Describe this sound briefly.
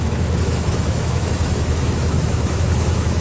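Speedboat engine running steadily at speed, a loud unchanging low drone, with wind on the microphone and the rush of the wake and spray.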